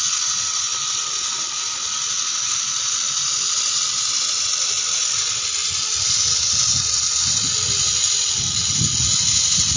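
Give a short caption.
Electric motor and gearbox of a 1/10-scale RC crawler whirring steadily as it drives.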